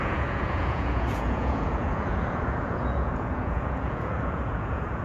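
Steady rumble and hiss of idling truck engines, with a few faint clicks.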